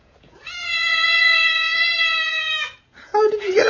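A tabby cat yowls: one long, steady, drawn-out meow lasting about two seconds. It is followed near the end by shorter calls whose pitch wavers.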